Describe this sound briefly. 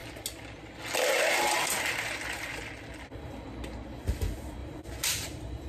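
Iced coffee poured from one plastic cup into another to mix the syrup through, liquid and ice splashing in three pours.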